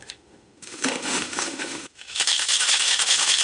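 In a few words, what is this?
cocktail shaker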